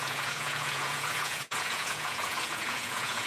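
Battered food frying in oil in a pan: a steady sizzle. The sound briefly cuts out about halfway through.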